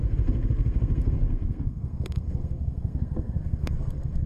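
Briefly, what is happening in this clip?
Moto Morini X-Cape 650 parallel-twin motorcycle running at low riding speed.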